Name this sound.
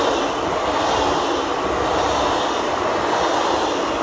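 train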